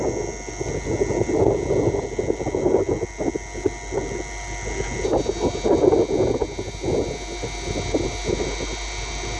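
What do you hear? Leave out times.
HB-E210 series hybrid diesel-electric multiple unit pulling away from a station platform: its running noise builds steadily with a faint rising whine as it accelerates, loudest as the cars pass, with a run of low knocks from the wheels as the train goes by.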